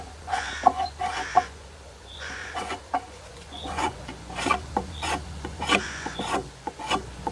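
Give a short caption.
Wooden plank being smoothed by hand.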